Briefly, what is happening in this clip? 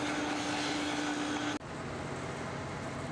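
Steady din of track-maintenance machinery: a rail truck's engine and hydraulic power unit running, driving hose-fed hand tools.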